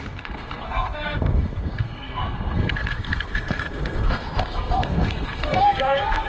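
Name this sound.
whistle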